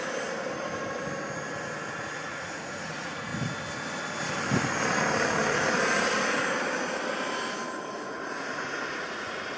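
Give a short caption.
Radio-controlled scale Lama helicopter in flight.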